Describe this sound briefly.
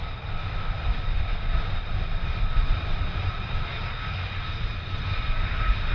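F-35A fighter jets' Pratt & Whitney F135 turbofan engines running at taxi power: a steady high whine over a low rumble.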